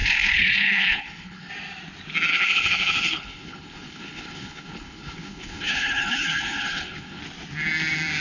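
Livestock bleating in a field: four loud, quavering bleats a second or two apart, each about a second long.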